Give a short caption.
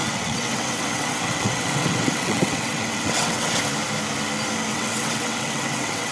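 Diesel engine of a grapple-loader truck running steadily while its hydraulic boom and claw load yard debris, with a steady high whine above the engine.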